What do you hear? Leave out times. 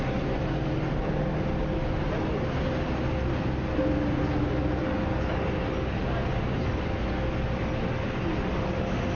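Steady street noise: vehicles running, with a few held engine-like tones and indistinct voices mixed in.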